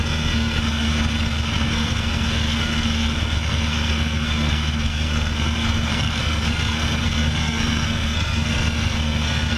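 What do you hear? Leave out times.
Piper Pacer's engine and propeller droning steadily in level flight, with a constant rush of wind noise over the outside-mounted microphone.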